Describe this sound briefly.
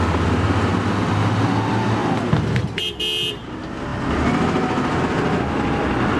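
Heavy diesel engines of a tanker truck stuck in mud and a wheel loader pushing it, running steadily under load.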